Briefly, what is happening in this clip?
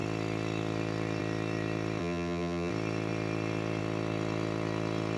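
Portable air compressor running steadily, an even hum that does not change in pitch or level.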